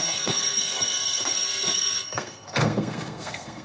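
Electric doorbell ringing with a steady high tone that stops about two seconds in, followed near the end by the door being opened.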